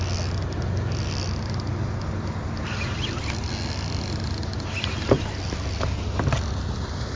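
Steady low engine hum, with two short sharp knocks a little after the middle.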